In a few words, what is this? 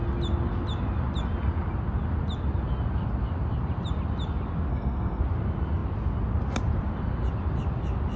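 golf club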